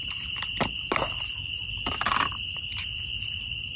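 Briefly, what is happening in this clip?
Sharp clicks and knocks of a plastic spice box being picked up and opened.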